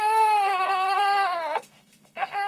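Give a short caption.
Infant crying during tummy time.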